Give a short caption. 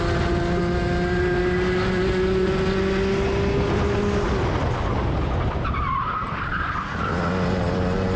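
Rotax 125cc two-stroke kart engine at racing speed, heard from on board.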